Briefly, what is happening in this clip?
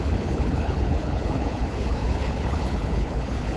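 A loaded freight train's cars rolling past close by: a continuous rumble and clatter of steel wheels on the rails, swelling a little louder now and then as the cars go by.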